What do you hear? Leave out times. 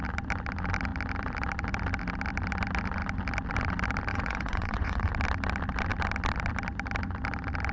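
Steady rumble of a bicycle rolling over a brick-paved bike path, heard through a bike-mounted action camera, with road traffic running alongside.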